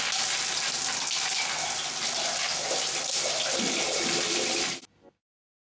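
Shower spraying water steadily onto a person and the tiles, cutting off suddenly about five seconds in.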